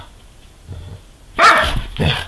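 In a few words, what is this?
dog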